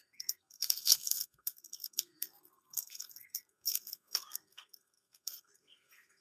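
Shell of a hard-boiled egg being cracked and peeled by hand: irregular short crackles and snaps as pieces of shell break away.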